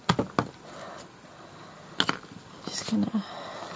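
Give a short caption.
Rubber stamp and ink pad being handled on a craft table.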